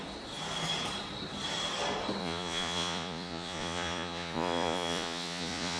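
Automatic 12-nozzle candle wax filling machine running: a steady mechanical hum with a thin high whine from its motors, pump and mesh conveyor, and a louder rush about four and a half seconds in.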